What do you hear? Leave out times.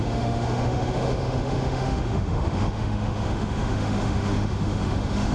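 Motorcycle engine running at road speed under heavy wind noise, its pitch rising and falling with the throttle.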